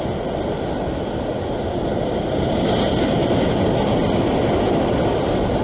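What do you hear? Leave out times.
Ocean waves surging and breaking against the rocks, mixed with wind buffeting the microphone.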